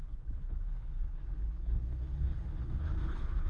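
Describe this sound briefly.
Car driving, heard from inside the cabin: a steady low engine and road rumble that grows louder as the car gathers speed.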